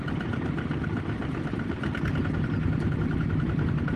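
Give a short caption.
Kubota ZT140 walk-behind tractor's single-cylinder diesel engine running steadily, with abrupt jumps in level where clips change.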